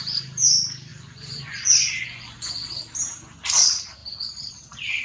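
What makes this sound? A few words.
bird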